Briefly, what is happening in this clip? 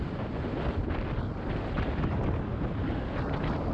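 Wind buffeting the microphone of a moving GoPro Hero 7 Black action camera: a loud, steady, rough rumble with no break.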